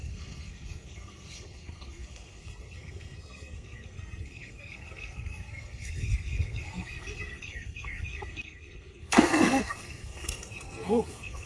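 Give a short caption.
Low steady rumble.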